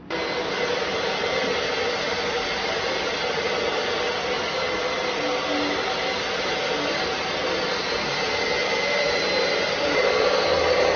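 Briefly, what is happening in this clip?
Handheld hair dryer running steadily.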